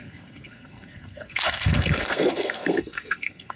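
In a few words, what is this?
water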